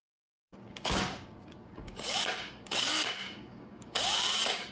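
Cordless drill run briefly three times, each burst half a second or less, after a sharp click about a second in; a drill bit is fitted in its keyless chuck.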